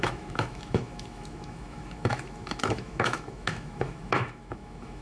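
Metal spoon stirring sliced onions in an oil-and-vinegar marinade in a plastic tub, clicking and scraping against the tub in a dozen or so irregular knocks; the loudest comes near the end.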